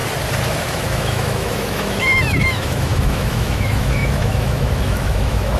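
A domestic cat meows once, a short bending cry about two seconds in, with a fainter brief call a little after four seconds: cats begging for raw fish held above them. A steady low rumble runs underneath.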